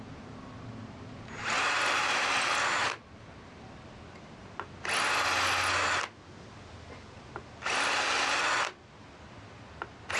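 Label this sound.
drill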